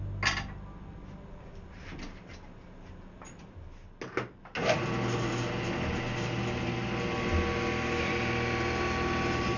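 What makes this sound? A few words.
drill press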